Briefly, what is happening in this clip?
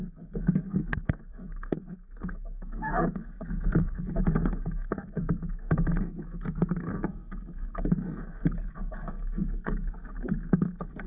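Water splashing and slapping close up against a paddleboard, in short uneven strokes over a steady low rumble.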